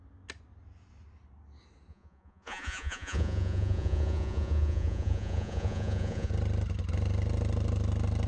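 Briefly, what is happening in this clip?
Triumph Bonneville's parallel-twin engine being cold started.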